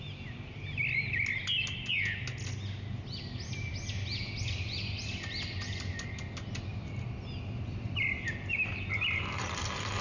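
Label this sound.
water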